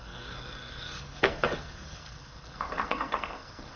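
A few faint, quick metallic clicks of steel lathe change gears being handled and meshed on the end gear train, clustered about three seconds in, over a low steady hum.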